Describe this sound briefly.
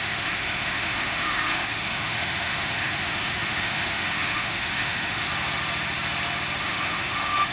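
Large vertical band sawmill running steadily, its motor and blade giving a continuous loud mechanical drone and hiss as a log is fed into the blade.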